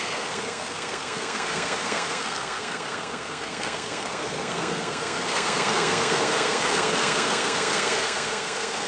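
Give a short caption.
Small waves breaking and washing up a sandy shore.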